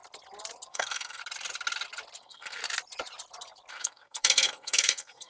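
Hand rubbing or scraping strokes on a car's front fender and wheel-arch area: faint at first, then from about two-thirds of the way in a run of short, even strokes, about two a second.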